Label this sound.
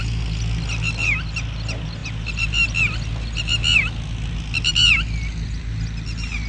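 lapwing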